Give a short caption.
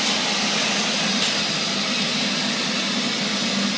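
Neato robot vacuum cleaner running: a steady motor hum with a hiss above it, swelling slightly at times as it moves and turns.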